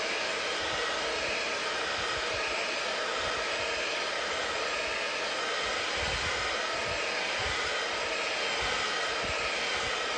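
Electric hand mixer running steadily, its twin beaters whirring through thick chocolate muffin batter in a plastic bowl. It gets a little louder near the end.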